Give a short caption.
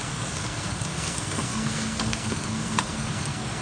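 Beef, vegetables and freshly added white rice sizzling in a hot stainless steel skillet, stirred with a spatula that clicks against the pan a few times.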